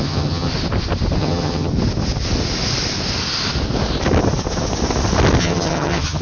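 Typhoon wind blowing hard with driving rain, the gusts buffeting the microphone. The wind swells to its strongest about four seconds in and again about five and a half to six seconds in.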